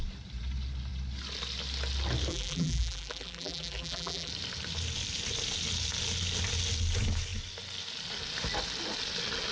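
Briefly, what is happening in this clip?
Whole trout frying in oil in a deep pot: a steady sizzle, with spatula scrapes and knocks against the pan as the fish is turned and lifted, and intermittent low rumbling.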